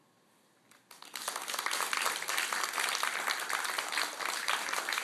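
The last held chord of a string quartet (violins and cello) fades out, and after about a second and a half of quiet an audience breaks into applause, steady clapping that carries on to the end.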